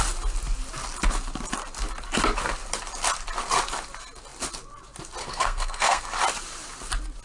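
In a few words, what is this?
card pack wrapper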